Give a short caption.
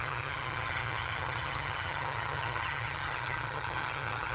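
Farm tractor's engine running steadily while pulling a plough.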